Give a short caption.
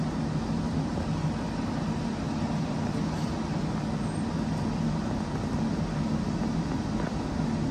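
Steady hum inside a streetcar standing at a stop: its onboard equipment and ventilation running with a low drone.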